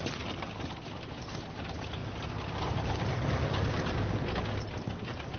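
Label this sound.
dog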